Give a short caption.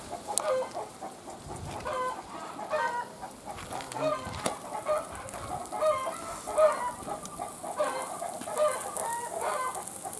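Hens clucking, short calls one after another throughout.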